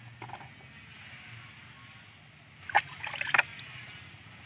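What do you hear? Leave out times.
Machete and wet hands working small fish on a wooden log: quiet scraping and handling.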